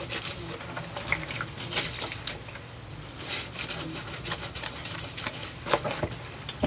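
Laundry being hand-washed in a basin of water: scattered soft splashes and squelches of wet cloth being wrung and rubbed. A short, louder sound comes near the end.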